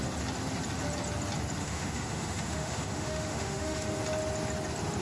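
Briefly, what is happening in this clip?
Swaraj 8100 combine harvester running steadily while cutting and threshing paddy: an even, unbroken engine and machinery noise.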